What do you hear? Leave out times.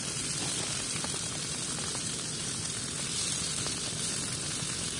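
Food sizzling on the fire.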